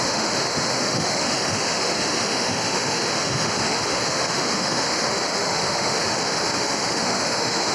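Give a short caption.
Shaki waterfall, a wide cascade pouring over a rock face: a steady rush of falling water.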